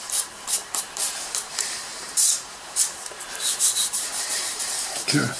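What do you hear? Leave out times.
Soft pastel stroked and rubbed onto paper.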